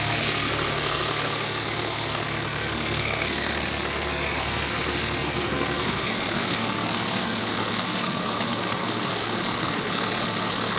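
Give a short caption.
Swaraj 735 FE tractor's three-cylinder diesel engine running steadily under load, driving a rice huller, together with the huller's dense grinding noise as paddy goes through and milled rice pours out.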